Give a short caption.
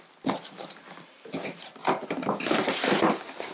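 Paper gift bag rustling and crinkling as a hand rummages through it and pulls it onto a lap, in irregular bursts.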